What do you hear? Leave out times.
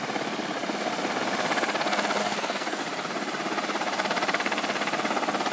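Sikorsky helicopter hovering low, its rotor and engines making a loud, steady drone.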